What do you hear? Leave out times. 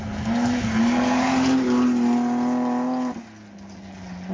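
BMW 325i rally car's straight-six engine revving hard, pitch climbing and stepping through the gears, with a hiss of tyres on loose gravel as it passes.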